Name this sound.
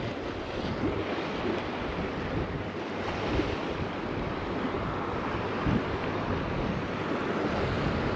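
wind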